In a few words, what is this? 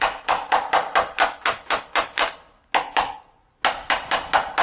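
tapping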